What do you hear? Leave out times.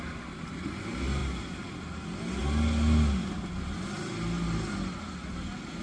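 A competition off-road 4x4's engine revs again and again as the vehicle claws up a steep mud bank, each rev rising and falling in pitch.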